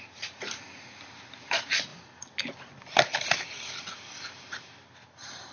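Tarot cards being handled and picked up off a cloth-covered table: a scatter of light, sharp card clicks and paper rustles, fading out near the end.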